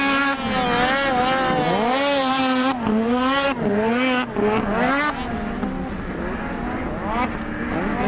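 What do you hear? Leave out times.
Racing snowmobile engines revving hard and backing off again and again as the sleds run the course.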